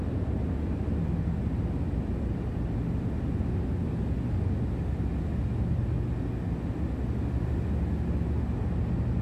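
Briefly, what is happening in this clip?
Steady drone of running machinery in a ship's engine room: a constant low hum with a haze of mechanical noise above it and no breaks or changes.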